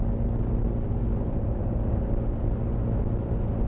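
Yamaha Smash underbone motorcycle's single-cylinder four-stroke engine running steadily under load on an uphill climb.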